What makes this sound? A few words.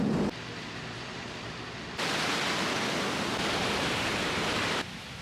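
wind, surf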